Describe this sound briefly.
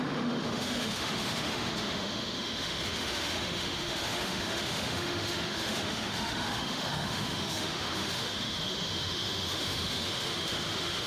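Heavy-gauge purlin roll forming machine running, steel strip feeding through its chain-driven forming rollers.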